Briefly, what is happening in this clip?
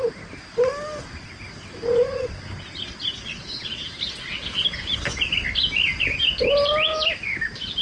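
Cats meowing.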